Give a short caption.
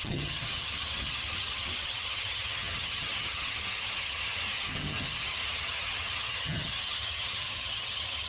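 Chopped vegetables sizzling steadily as they sauté in a little oil in a pot.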